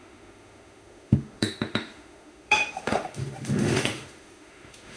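A metal spoon knocks and clinks against glass jars about a second in. Then comes a cluster of knocks and a scraping twist as the screw lid goes back on the glass jar of carob flour.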